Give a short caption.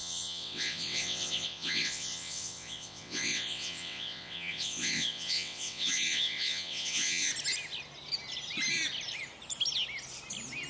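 Several birds chirping and calling together, a dense, continuous mix of short rising and falling notes.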